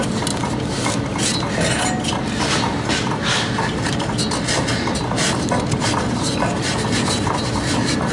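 Hands working the rubber V-drive belt off a zero-turn mower's pulleys: a run of small clicks, scrapes and rubbing noises.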